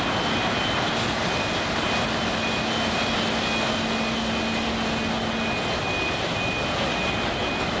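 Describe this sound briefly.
Ferry Blue Star Patmos's engines and propellers running as it manoeuvres stern-first onto the quay, a loud steady noise of machinery and churning propeller wash. A constant high whine sits over it.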